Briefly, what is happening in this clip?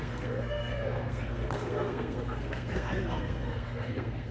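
Pickleball play: irregular sharp pops of paddles hitting the plastic ball, and the ball bouncing on the court, from several courts at once, over steady background chatter.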